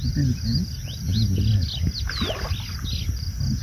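Night insects chirping in a steady, evenly pulsed high trill, with several short sliding chirps over it.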